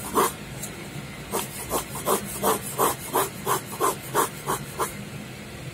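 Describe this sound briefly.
Ballpoint pen sketching on paper.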